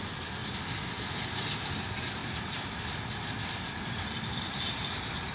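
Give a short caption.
Train wagons rolling past on the rails: a steady rolling noise with a high hiss and a few faint clicks from the wheels.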